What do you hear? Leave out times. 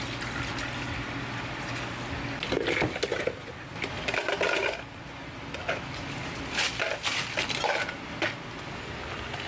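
Cafe counter work sounds: scattered knocks, clinks and rustles from handling a dessert box, plastic cups and ice, over a steady low hum.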